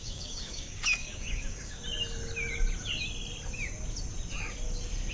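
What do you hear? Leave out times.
A chorus of several wild birds calling and singing: many short chirps and sliding whistled notes overlapping, over a steady high-pitched drone.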